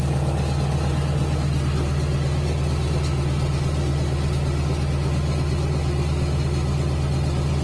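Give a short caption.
Harvard trainer's Pratt & Whitney R-1340 Wasp radial engine running steadily close by, a loud, deep, unchanging engine note.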